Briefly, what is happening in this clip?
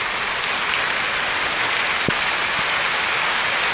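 Steady light rain hiss.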